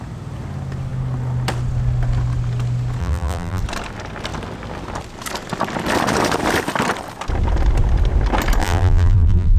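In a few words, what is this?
hose reel cart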